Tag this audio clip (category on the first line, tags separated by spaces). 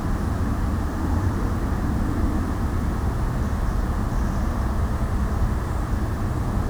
Soundscapes > Nature
soundscape alice-holt-forest field-recording raspberry-pi natural-soundscape meadow phenological-recording nature